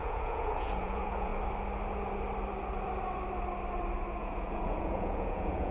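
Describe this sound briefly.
Vancouver SkyTrain car heard from inside: the steady rumble of the running train.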